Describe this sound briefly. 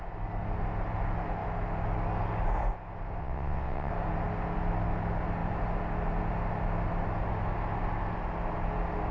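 Microlight aircraft's engine and propeller droning steadily in flight.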